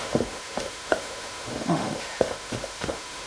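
A spoon stirring a soft, lumpy egg-and-flour dumpling dough in a bowl, with scattered light knocks and clicks of the spoon against the bowl.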